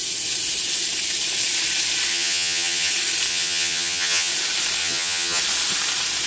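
Rice frying in a hot skillet: a steady sizzle, with a few light clicks of a utensil stirring in the second half.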